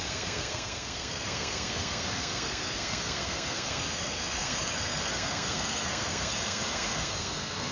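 Steady rushing of water pouring down a large cascade fountain, with a low rumble underneath.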